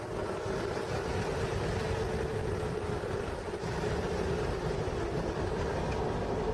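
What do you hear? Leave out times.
1996 Acura NSX's stock 3.0-litre V6 driven hard on track, heard from inside the cabin. Its note climbs in pitch under acceleration and drops back several times, over heavy road and wind noise.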